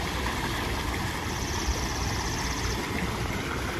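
Tiered garden fountain splashing into its pond, under a steady low rumble.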